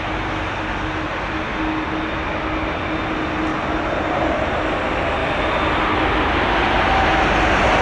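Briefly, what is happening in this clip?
Airbus A330-300 airliner's Rolls-Royce Trent 700 turbofans running as it rolls along the runway after landing.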